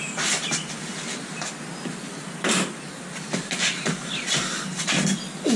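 Handling noise as a man shifts in and gets up from a plastic patio chair: scattered knocks and rustles, the loudest a sharp knock about two and a half seconds in, with a quicker run of clicks and knocks near the end.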